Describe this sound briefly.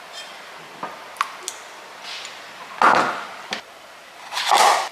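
Kitchen work sounds.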